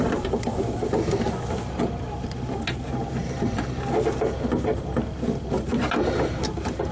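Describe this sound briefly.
Irregular small clicks and rattles of hands working plastic headlight parts, fitting an HID bulb into the headlight housing.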